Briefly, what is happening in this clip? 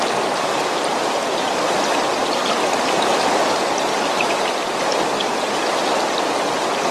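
Shallow mountain stream flowing over stones.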